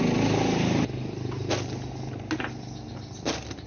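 A motorcycle engine running close by: loud for about the first second, then a steady low drone that fades near the end. A few short clicks come over it as the bike's wire basket is handled.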